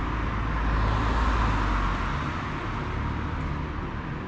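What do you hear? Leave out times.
City street traffic.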